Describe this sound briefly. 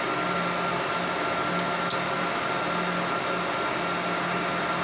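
Steady fan hum of a powered-on Epilog laser engraver.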